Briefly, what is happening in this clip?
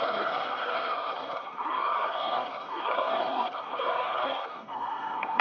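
Small electric motor and gear drivetrain of a Kyosho Mini-Z Overland H2 Hummer RC car whining.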